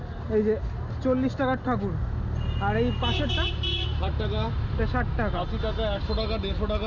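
Street traffic: a vehicle engine rumbles close by and a horn sounds for about a second, roughly two and a half seconds in, while voices talk.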